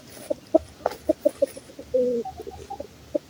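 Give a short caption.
Light Brahma hens clucking quietly.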